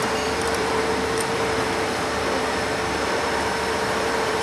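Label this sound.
machinery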